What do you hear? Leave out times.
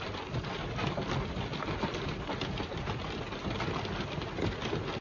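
Light rain on glass: a faint, even hiss with scattered small drop ticks.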